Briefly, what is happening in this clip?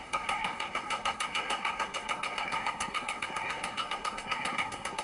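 Bowman M101 model stationary steam engine running: a fast, even chuff of exhaust steam with a light click each stroke.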